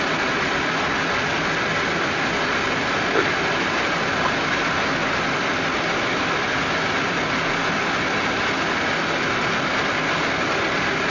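Steady, even cockpit noise of a Cessna Citation M2 twin-turbofan business jet in flight: airflow and engine noise at a constant level.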